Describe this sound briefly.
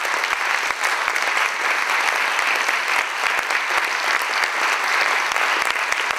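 Audience applauding.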